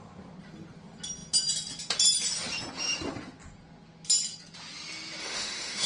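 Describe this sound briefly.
Shop noise of metal parts and hand tools being handled: clinks, knocks and short scraping rasps, one after another, over a faint steady hum.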